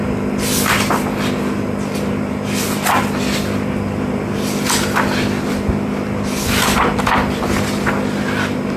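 Paper pages of a paperback activity book being turned by hand: several short rustling swishes a second or two apart, with a quick double or triple flick near the end.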